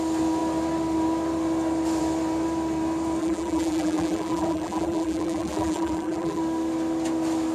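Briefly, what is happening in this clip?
Heavy machinery running steadily at a concrete pour, as a concrete agitator truck discharges through its chute into a concrete pump's hopper. It makes a constant drone with a strong held tone, under a hiss that fits the water hose spraying the chute.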